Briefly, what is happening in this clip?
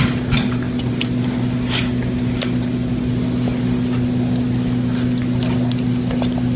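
A baby eating banana slices in a high chair.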